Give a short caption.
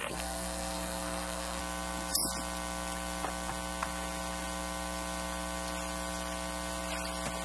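Steady electrical mains hum with a buzz of many overtones, carried on the sound system's feed.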